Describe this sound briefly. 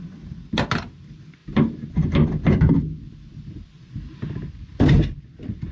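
Cordless drill-driver backing screws out of the wooden panels of a speaker enclosure: knocks and clunks of the tool and boards being handled.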